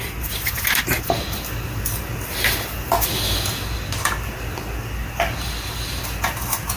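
Sparse, faint metallic clicks and ticks as modified channel-lock snap ring pliers work a large snap ring (C-clip) into its groove in a turbocharger compressor housing. The sharpest click comes about half a second in, over a steady low hum.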